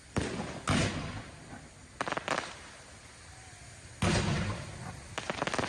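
Aerial firework shells bursting. Two bangs come about half a second apart near the start, the second the louder, then a quick run of three smaller pops, another loud bang halfway through, and a rapid cluster of crackling pops shortly after. Each bang trails off in an echo.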